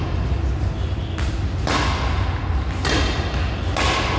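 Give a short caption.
Badminton rackets hitting shuttlecocks in a feeding drill.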